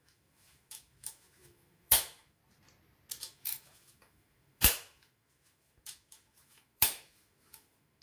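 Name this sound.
hex key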